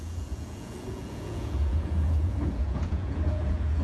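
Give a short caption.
A Citylink tram-train passes close by on street track.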